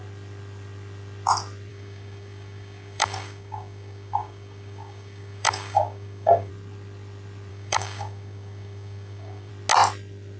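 Computer mouse buttons clicking: five sharp clicks one to two and a half seconds apart, with a few softer clicks between them, over a faint steady low hum.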